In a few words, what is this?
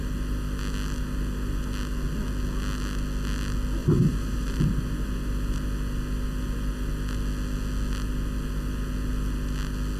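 mains hum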